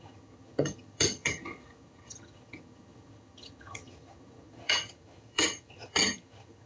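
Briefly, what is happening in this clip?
Spoon clinking against a bowl of crunchy cereal in sharp, irregular strikes, with chewing in between.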